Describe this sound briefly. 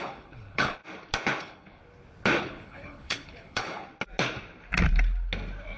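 Gunshots from several firearms, pistol and rifle among them.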